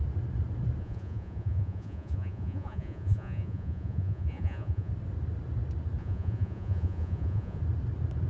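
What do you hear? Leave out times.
Steady low rumble of road and engine noise inside the cabin of a 2008 Lexus LS 460 L cruising along a country road.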